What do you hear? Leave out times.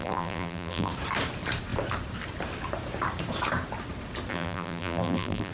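Dogs chewing chicken stick treats: irregular clicks and crunches of teeth on the chews.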